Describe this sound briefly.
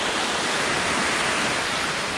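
Small waves breaking and washing up the sand in a steady surging hiss, with wind buffeting the microphone.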